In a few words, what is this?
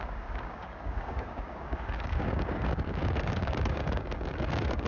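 vehicle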